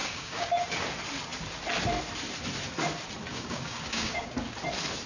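Supermarket checkout sounds: several short scanner beeps, with items knocking and clattering and brief rustles in between.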